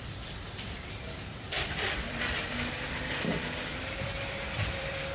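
Steady low rumble of street traffic, with a few sharp knocks of utensils against a clay mortar; the loudest knock comes about three and a half seconds in.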